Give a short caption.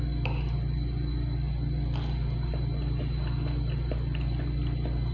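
A metal spoon clicking and scraping now and then against a ceramic bowl of rice, with soft chewing, over a steady low hum.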